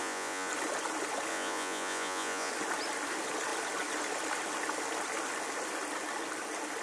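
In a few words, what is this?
river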